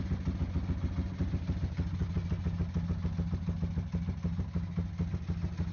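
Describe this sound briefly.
Motorcycle engine idling with an even, pulsing exhaust beat.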